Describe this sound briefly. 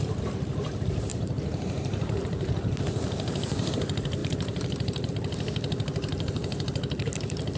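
A boat engine running steadily at an even pace.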